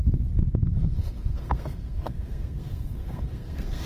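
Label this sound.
wind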